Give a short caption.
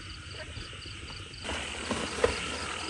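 A night chorus of frogs and insects: a steady high insect trill with a fast, even pulsing call over it, and a few sharp clicks.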